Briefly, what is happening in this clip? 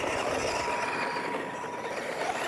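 Radio-controlled scale trucks racing across a dirt course over ramps and plastic car-body obstacles: motors and drivetrains whining, with tyre noise and a few knocks as they strike the obstacles.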